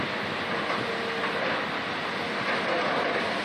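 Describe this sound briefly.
Heavy diesel construction trucks, a concrete mixer truck and a dump truck, running steadily. Sharp knocks come through now and then.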